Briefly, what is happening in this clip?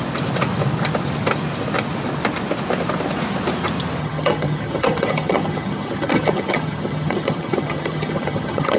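Scattered light clicks and metallic clinks of a screwdriver and bolts as a recoil starter is fastened onto a Craftsman M100 lawn mower's Briggs & Stratton engine; the engine is not running.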